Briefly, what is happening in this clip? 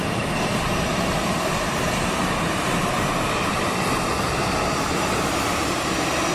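Jet engines of an Airbus A320-family airliner running at taxi power as it rolls slowly close by: a steady jet engine sound with a faint high whine.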